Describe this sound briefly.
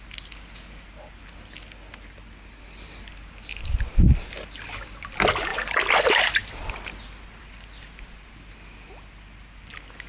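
Shallow muddy water splashing and sloshing in three short bouts as it is churned by hand.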